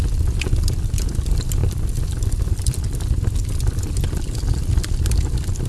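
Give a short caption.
Wood logs burning in a fireplace: a steady low rumble of flames with frequent sharp crackles and pops scattered throughout.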